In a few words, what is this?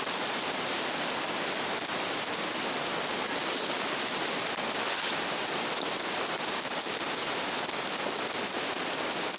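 campfire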